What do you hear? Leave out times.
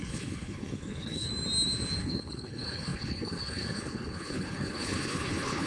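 Cessna Citation CJ3+ business jet's twin Williams FJ44 turbofans spooling up for takeoff.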